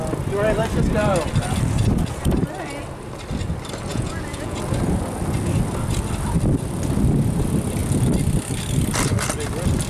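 Low, fluctuating rumble of wind and rolling noise on the microphone of a moving bicycle, with people's voices briefly about half a second in.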